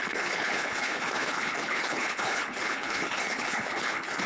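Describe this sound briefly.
Audience applauding.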